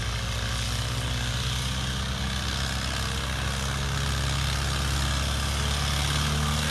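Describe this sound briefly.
Modified antique farm tractor engine working hard under load while pulling a weight-transfer sled.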